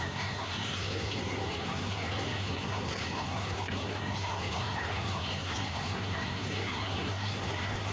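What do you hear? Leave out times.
Water pouring from a pipe down into a stone well, a steady trickling splash, over a steady low hum.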